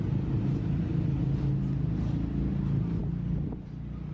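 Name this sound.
engine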